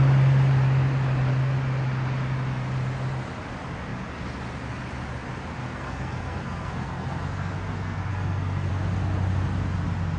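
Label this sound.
jet airliner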